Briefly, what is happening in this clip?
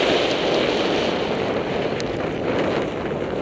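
Wind rushing over a goggle-mounted camera's microphone during a downhill ski run through deep fresh powder, mixed with the hiss of the skis in the snow.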